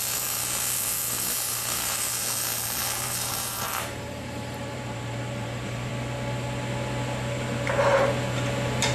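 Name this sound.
TIG welder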